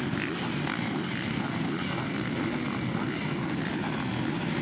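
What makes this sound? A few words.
motorcycle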